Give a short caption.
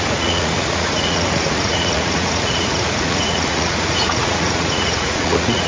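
Insects chirping: a short chirp repeating at an even pace over a fast, high-pitched pulsing trill, against a steady hiss.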